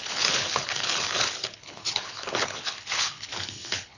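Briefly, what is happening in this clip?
Packaging crinkling and tearing as it is pulled open by hand to take out a jigsaw puzzle box.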